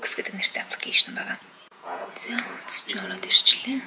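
A woman speaking in Mongolian: only speech in this stretch.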